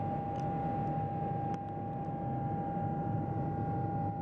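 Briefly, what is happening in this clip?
General Electric GE90-115B turbofan of a Boeing 777-200LR in flight, heard inside the cabin ahead of the wing: a loud, steady engine roar with one steady high whine held over it.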